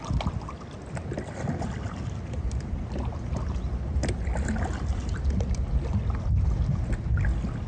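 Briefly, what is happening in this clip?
Kayak paddle strokes in the water: irregular splashes and drips with short knocks, on an inflatable Intex Excursion Pro kayak.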